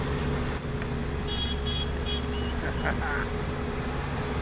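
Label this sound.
tractor engine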